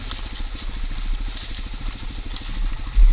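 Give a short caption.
Suzuki DR-Z dirt bike's single-cylinder four-stroke engine running as it is ridden along a snowy trail, its pitch rising and falling with the throttle.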